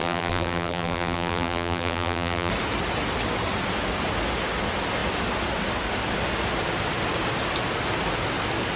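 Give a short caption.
Steady rain falling on garden foliage and pavement: an even, unbroken hiss.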